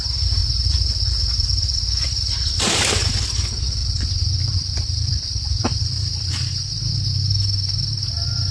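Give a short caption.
Rural outdoor ambience: a steady high-pitched insect drone, with scattered knocks and rustles of handling.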